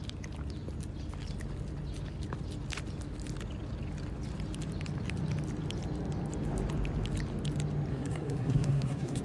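A cat eating, chewing with many small, irregular clicks over a low steady hum.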